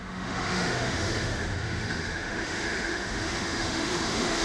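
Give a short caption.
A Class 66 diesel freight locomotive, with its two-stroke V12 engine, rumbling louder as it approaches and passes.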